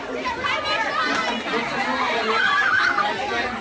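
Crowd chatter: many people talking at once in a packed room.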